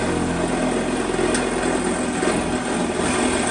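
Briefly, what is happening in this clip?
Cordless drill starting suddenly and running steadily under load, boring out a hole in a car's sheet-metal trunk lid with a bit smaller than the hole needs.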